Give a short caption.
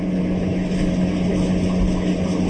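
A steady low hum at one constant pitch.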